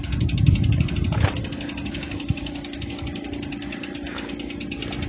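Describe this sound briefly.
Bicycle freewheel ticking rapidly and evenly as the bike coasts, over a low rumble.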